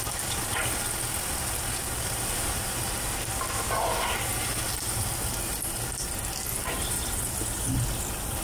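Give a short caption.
Oil sizzling in a frying pan as egg- and corn-flour-coated green beans fry, with a few light clicks of metal tongs as the beans are lifted out. The sizzling slowly grows fainter.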